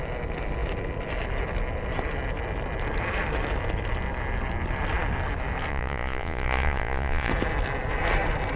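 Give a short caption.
A WPL C44KM RC Toyota FJ45 scale crawler driving over loose gravel: its small electric motor and gearbox whine steadily while the tyres crunch and crackle on the stones. Wind rumbles on the microphone underneath.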